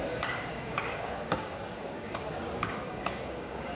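A knife chopping tuna meat on a wooden tree-trunk chopping block: six sharp chops, roughly half a second apart.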